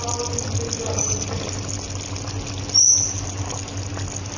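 Chicken and gourd curry bubbling steadily as it simmers in an open pan. A short, high squeak about three seconds in is the loudest sound.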